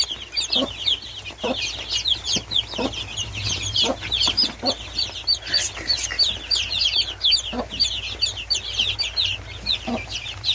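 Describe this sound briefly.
A large brood of chicks peeping continuously in a dense high chatter.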